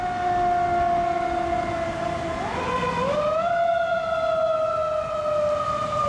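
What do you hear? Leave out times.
Fire truck's mechanical siren winding down slowly in pitch.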